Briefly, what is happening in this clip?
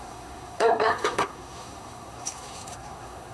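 Scattered clicks, clinks and knocks, a couple dozen spread through the stretch: a small folding wooden-slat shelf with a metal frame is handled and set in place, and camping cookware (pots, a mug, a metal mess tin) is set down on its shelves.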